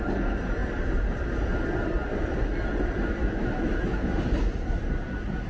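New York City subway train (N train) running between stations, heard from inside the car: a steady, loud rumble of wheels on the track with a faint steady whine above it.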